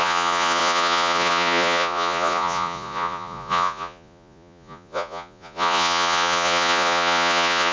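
Food processor grating potatoes: the motor runs with the grating disc shredding potato chunks pushed down the feed chute for about three and a half seconds, then stops. A few knocks follow as the chute is reloaded, and it runs again from about five and a half seconds in.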